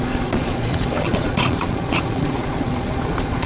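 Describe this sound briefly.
Light, scattered clicks and taps from a small diecast model van and its parts being handled, over a faint steady hum.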